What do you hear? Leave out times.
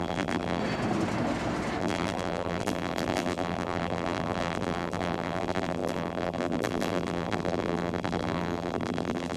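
Freight cars of a manifest train (centerbeam flatcars and tank cars) rolling past at steady speed: a continuous rumble of steel wheels with clickety-clack over the rail joints and a few brief high squeals from the wheels.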